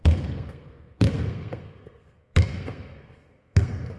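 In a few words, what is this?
basketball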